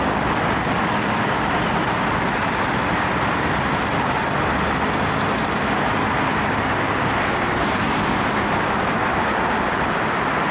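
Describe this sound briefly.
Aircraft engine noise at the runway.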